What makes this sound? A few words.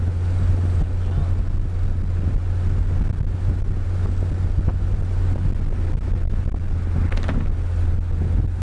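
car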